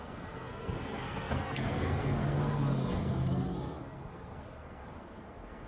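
A motor vehicle driving past close by on a city street, its engine hum swelling from about one and a half seconds in and dropping away after four, over steady traffic noise.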